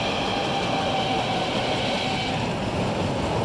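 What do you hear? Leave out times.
Bobsled-style cars of a spinning amusement ride running on their circular track with a loud, steady, train-like rumble.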